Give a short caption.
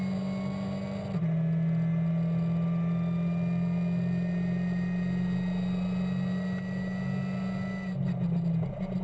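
Race car engine heard from inside the cockpit under hard acceleration.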